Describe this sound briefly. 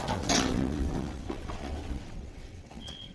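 Dover elevator (Sterling modernisation) car running with a low hum.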